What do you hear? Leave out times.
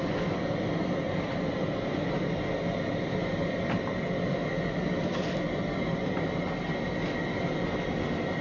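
Steady rushing noise of a gas burner under a large stock pot of crawfish boil, with the water bubbling at a boil; a faint steady whine runs through it.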